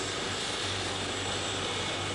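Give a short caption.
Leonardo AW139 helicopter's twin turboshaft engines and main rotor running steadily while taxiing, with a thin steady high whine over the rotor noise.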